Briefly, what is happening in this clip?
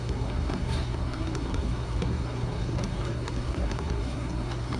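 Angora rabbits chewing feed pellets and hay.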